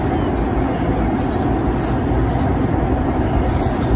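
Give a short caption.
Steady, even outdoor background noise, heaviest in the low range, with a few faint clicks and ticks.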